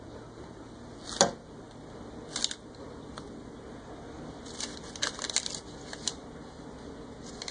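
Rustling and crinkling of a non-woven fabric shopping bag as a cat shifts about with its head inside it: short crackly bursts, one sharp rustle about a second in, another a second later, then a cluster of several near the middle and a faint one near the end.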